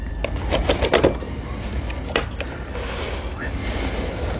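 Plastic bucket lid holding net pots being set onto a plastic bucket and pressed down, with a few sharp plastic clicks and knocks about a second in and again near the middle, then some plastic rubbing.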